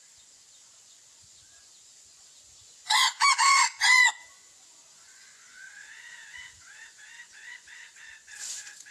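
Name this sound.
rooster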